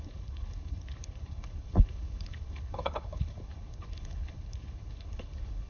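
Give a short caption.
A large enamel pot of cabbage soup boiling with a steady bubbling hiss while a metal ladle stirs it, knocking sharply against the pot a few times.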